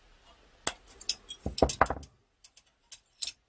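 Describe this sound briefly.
Sharp clicks and snips of hobby side cutters clipping small plastic parts off a model-kit sprue, with light plastic clatter in between.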